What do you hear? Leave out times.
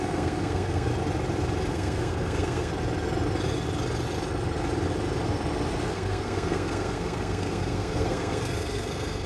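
Several jackhammers hammering concrete together in a continuous, loud racket.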